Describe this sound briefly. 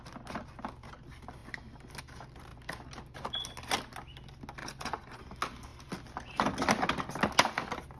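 Stiff clear plastic clamshell packaging being pried open and handled, along with the filter's plastic parts.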